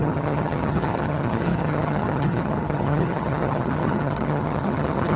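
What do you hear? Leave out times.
Rain pattering on a car's windshield and roof, heard from inside the cabin as a steady hiss.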